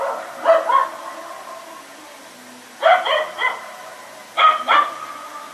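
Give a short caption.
Dog barking at night in short volleys of two or three barks.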